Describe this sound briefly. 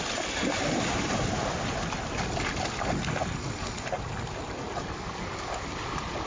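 Small sea waves breaking and washing onto a sandy shore.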